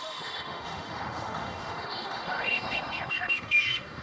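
Motorcycles riding along a road at speed, engines and wind noise on the microphone, with voices mixed in. Near the end comes a quick run of short, high beeps.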